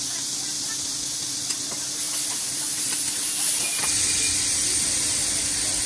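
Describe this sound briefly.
Steady sizzling hiss of food cooking on a kitchen grill over a faint steady hum.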